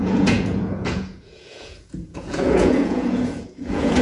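A dresser drawer sliding open or shut twice, each run a scraping slide with sharp knocks in it.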